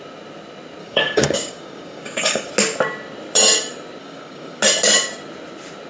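Kitchenware clinking and knocking: a handful of irregular sharp strikes, several in quick pairs, each leaving a short ringing tone.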